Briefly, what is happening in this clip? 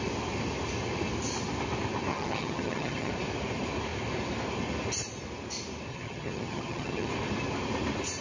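Indian Railways express train passing at speed.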